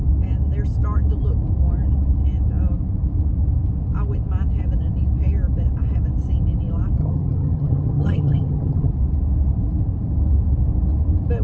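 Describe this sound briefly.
Steady low rumble of a car driving at road speed, heard from inside the cabin, with a voice talking on and off over it.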